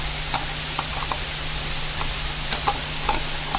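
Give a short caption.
Hard plastic model-kit parts clicking and tapping against each other as they are handled and fitted, a scattering of light, irregular clicks.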